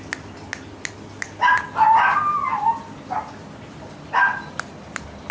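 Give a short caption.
Doberman puppy giving short, high yelping barks, four bursts in all.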